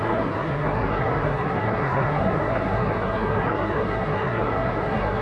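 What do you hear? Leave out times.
Ursus tractor's diesel engine running steadily under load while ploughing, heard from inside the cab.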